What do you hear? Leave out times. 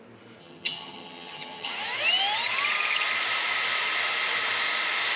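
Cordless drill with a 9/64-inch bit drilling out the small steam tube port of an aluminium radiator, to prepare it for tapping.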